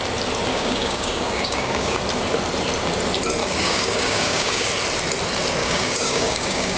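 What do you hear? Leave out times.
Garlic sizzling steadily in hot oil in a metal kadai, with a metal spatula clicking and scraping against the pan.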